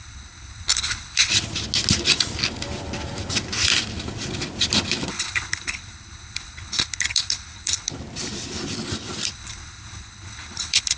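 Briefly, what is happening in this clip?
A sheet of origami paper being folded and creased by hand: faint rustles and short, crisp scrapes as the fingers press down the folds, coming irregularly.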